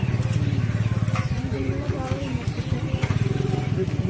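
Men talking over a steady, low, rapidly pulsing engine rumble, like a motorcycle idling close by.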